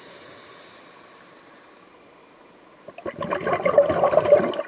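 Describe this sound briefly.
Scuba diver breathing through a regulator underwater.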